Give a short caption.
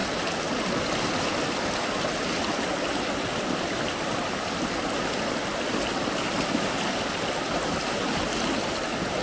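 The Gallatin River flowing, a steady rush of moving water with no break or change.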